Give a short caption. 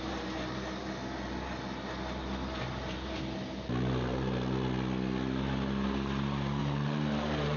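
Tractor engine running hard under load on a hill-climb run.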